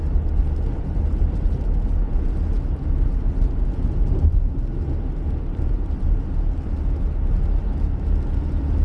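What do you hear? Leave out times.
Car driving on a wet road in the rain: a steady, deep road and engine rumble.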